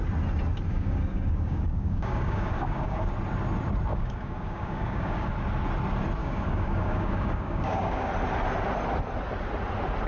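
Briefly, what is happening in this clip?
Wind rushing and buffeting through an open car window over steady road rumble as the car drives along.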